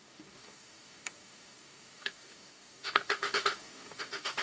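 Spoon scraping and tapping against a glass Nutella jar and a plastic cup as the spread is scooped out: a few isolated light clicks, then two quick runs of ticks in the second half and one last click near the end.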